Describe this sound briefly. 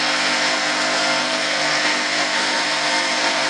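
Electric jigsaw running steadily as it trims the cured resin-and-fiberglass edges of a composite layup, the motor's even hum under the noise of the blade cutting.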